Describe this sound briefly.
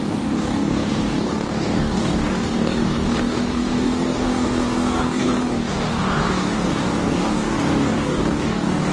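Racing go-kart's Briggs & Stratton LO206 single-cylinder four-stroke engine at racing speed. Its revs climb and fall again and again as the kart runs down straights and through corners.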